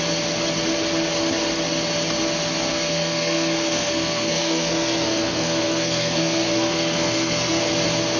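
Angle grinder with a chainsaw blade running steadily inside a wooden box, shredding snack food into powder: a steady motor drone with a hiss.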